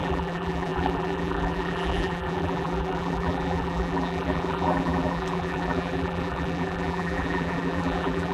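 Steady mechanical drone of a ship's heavy-lift crane and its machinery holding the suspended tank, with a faint steady whine running through it. A brief clink about halfway through.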